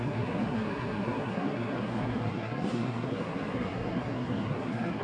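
Steady hum of a JR Kyushu N700 series shinkansen standing at the platform, its air-conditioning and onboard electrical equipment running, with a steady low drone tone over an even rushing noise.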